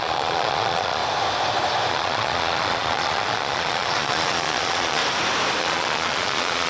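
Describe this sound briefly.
Boeing 737-300 freighter's CFM56 turbofan engines running loud and steady at high power as the jet rolls down the runway for take-off.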